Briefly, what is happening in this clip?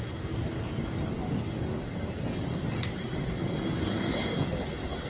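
Boeing 767-300ER freighter's twin turbofan jet engines at takeoff thrust during the takeoff roll: a steady, loud rumbling roar with a thin high whine.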